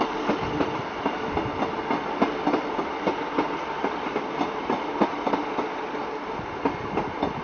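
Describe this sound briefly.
Sprinter diesel multiple unit passing at low speed, its wheels clicking over rail joints and pointwork in an uneven run of sharp clicks, over a steady diesel engine hum.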